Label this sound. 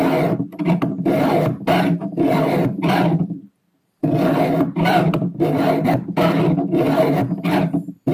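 chainsaw file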